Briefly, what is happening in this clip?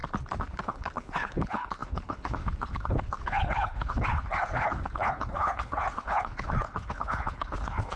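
A mare's hooves striking a paved road in a fast, even gait, making a rapid, continuous clip-clop with no pauses.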